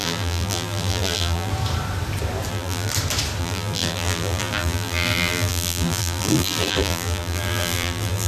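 Scattered crinkles and clicks from handling a plastic water bottle and screwing on its cap, with knocks and rustling as the phone is moved. The loudest cluster comes about six and a half seconds in.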